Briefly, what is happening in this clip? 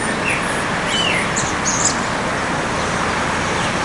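Outdoor ambience of a steady distant engine rumble.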